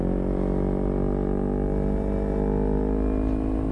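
2012 Kawasaki Ninja 250R's parallel-twin engine through a LeoVince aftermarket exhaust, running steadily while being ridden, its pitch falling slowly as the revs ease off.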